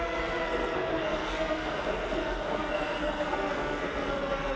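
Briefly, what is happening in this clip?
R142 subway train pulling into an underground station over a steady rumble of wheels on rail.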